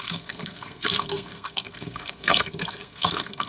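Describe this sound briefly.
Hands squishing and kneading slime, giving dense wet crackling and squelching clicks.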